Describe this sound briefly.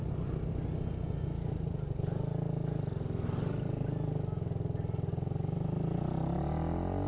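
Motorcycle engine and exhaust under way.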